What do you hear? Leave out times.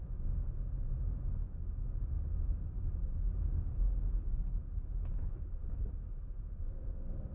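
Car driving on the road.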